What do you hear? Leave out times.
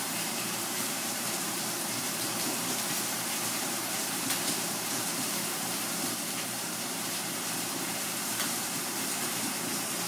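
Steady rushing kitchen background noise, with a few scattered sharp taps of a Misono chef's knife against a cutting board as garlic is sliced and minced.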